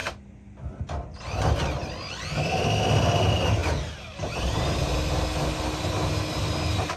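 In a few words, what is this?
cordless drill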